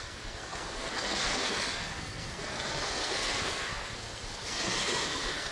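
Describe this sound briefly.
Strong wind buffeting the microphone with a steady low rumble, over small river waves splashing against a rocky shore.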